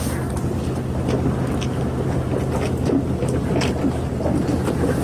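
Someone chewing food at close range, with a few soft clicks and taps, over a steady low hum.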